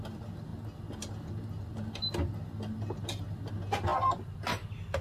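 Electric sewing machine top-stitching at slow speed, a low steady hum, followed from about two seconds in by a run of sharp clicks and taps.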